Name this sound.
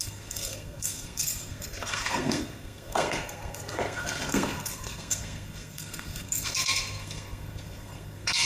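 kitchen utensils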